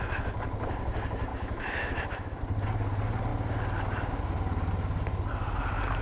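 Motorcycle engine running close to the microphone at low speed over rough ground, a steady low exhaust beat that grows stronger about three seconds in, with the rider's heavy breathing over it.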